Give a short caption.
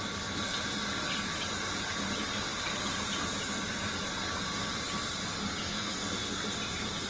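Steady running and trickling of water circulating through a reef aquarium and its sump system.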